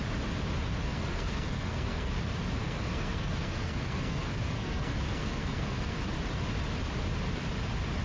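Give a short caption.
Mountain river flowing over low rapids: a steady, even rush of water.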